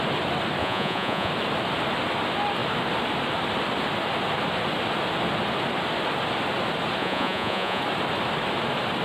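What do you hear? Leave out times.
Steady rain falling on garden plants and a wet paved yard: an even, unbroken hiss.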